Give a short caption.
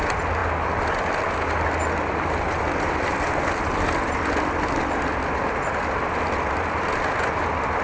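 Steady rolling noise of a bicycle ridden along a herringbone brick-paved path.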